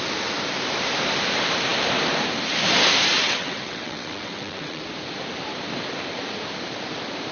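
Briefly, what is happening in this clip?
Heavy storm surf breaking and surging against a pier.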